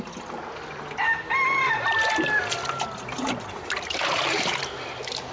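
A rooster crows once, a call of about two seconds starting just over half a second in. Water splashes and gurgles as a plastic watering can is dipped into a water tub and filled, loudest about three and a half seconds in.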